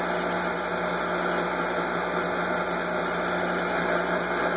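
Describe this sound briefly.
Craftsman bench grinder switched on.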